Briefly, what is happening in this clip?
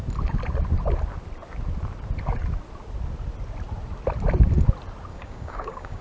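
A hooked rainbow trout splashing and thrashing at the water's surface near the bank as it is played on a spinning rod, in irregular bursts, with wind buffeting the microphone.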